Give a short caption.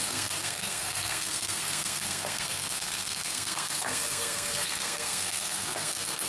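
Potato pieces, onion and crushed garlic sizzling steadily in hot oil in a wok, stirred with a metal spoon that scrapes and clicks against the pan now and then.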